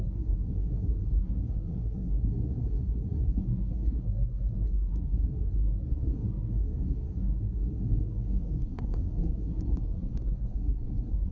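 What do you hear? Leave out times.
Steady low rumble of jet engines and rushing air heard inside the cabin of an Airbus A320-family airliner on final approach, descending onto the runway.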